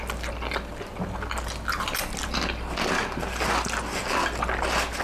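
Close-up eating sounds: irregular crunching and chewing of chips and sausage in a bun.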